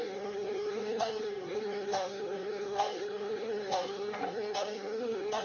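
Rikon bandsaw running: a steady motor hum with a regular tick about once a second.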